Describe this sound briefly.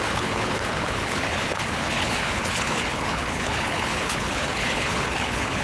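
Steady hiss of light rain falling outdoors.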